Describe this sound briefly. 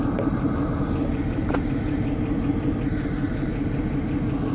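Vehicle engine idling steadily.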